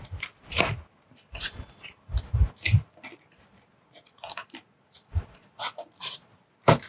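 Cardboard packaging being handled and opened by hand: irregular rustles, scrapes and soft thumps, with a burst of crackling near the end.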